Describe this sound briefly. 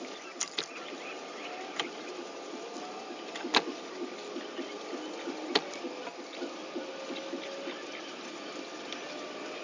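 Aerosol spray can hissing steadily as paint is sprayed on in a thick coat, over a steady mechanical hum, with a few sharp clicks.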